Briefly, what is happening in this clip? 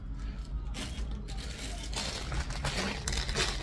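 Clothes and their plastic packaging rustling and crinkling as garments are handled.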